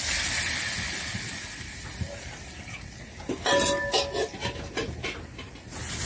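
Water just poured into a hot wok of curry masala sizzles, the hiss fading over a couple of seconds. About three and a half seconds in, a metal spatula clanks against the wok with a brief ring, followed by lighter scraping clicks of stirring.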